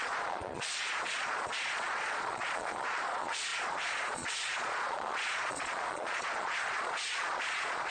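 Live rock band playing loud: electric guitars, bass and drums with constant drum hits. The sound is so loud for the phone's microphone that it stays pinned near full scale and comes out saturated and distorted.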